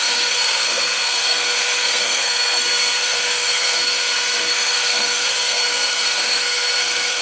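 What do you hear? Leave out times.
Kress spindle motor on a DIY CNC machine running steadily at high speed, a constant high whine, while it drills hole after hole in a printed circuit board.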